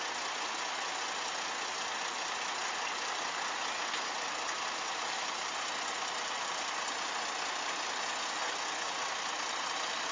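Diesel engines of a farm tractor and a lorry tractor unit running steadily while the tractor tows the stuck step-frame low loader on a strap.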